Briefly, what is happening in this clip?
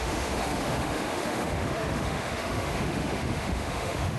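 Sea waves breaking and washing over a rocky shore, with wind buffeting the microphone in rumbling gusts.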